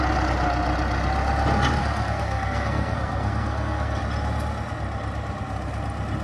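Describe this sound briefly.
Belarus tractor's diesel engine running as it pushes a front dozer blade through scrub, with a steady low rumble.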